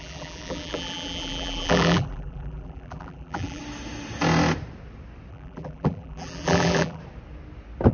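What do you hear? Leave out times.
Cordless drill with a 10 mm socket driving bolts down tight: five short runs of steady motor whine, most ending in a brief loud rattle, with small clicks between runs.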